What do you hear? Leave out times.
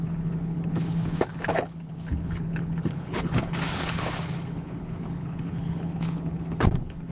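Tipper lorry's diesel engine idling steadily with the PTO engaged.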